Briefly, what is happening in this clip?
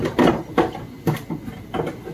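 A run of light, irregular clicks and knocks.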